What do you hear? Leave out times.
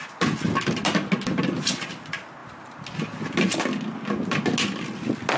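Large toy egg knocking and scraping on wooden deck boards as a dog pushes and bites at it: irregular sharp knocks, over an uneven low rumble.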